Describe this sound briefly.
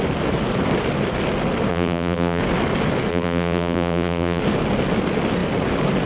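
Steady rush of wind over the microphone mixed with the drone of a motorcycle engine while riding along at an even speed.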